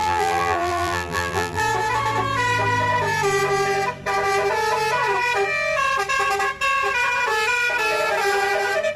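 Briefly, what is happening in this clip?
Basuri telolet horns on a bus playing a fast tune in quick stepped notes, several sounding at once, with hardly a break.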